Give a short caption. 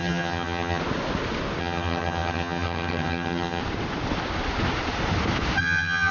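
Mountain bike rolling over a crusty, snow-covered trail: tyre noise on the snow and the bike rattling.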